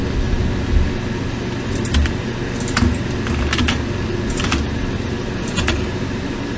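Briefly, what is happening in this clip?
Computer keyboard and mouse in use.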